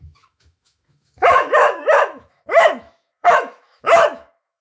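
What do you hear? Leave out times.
A Lapphund barking.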